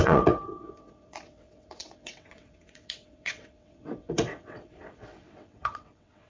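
An egg knocked sharply on the rim of a glass mixing bowl at the start, the bowl ringing briefly. Small clicks and crackles follow as the shell is pried apart, with the egg dropping into the bowl near the end.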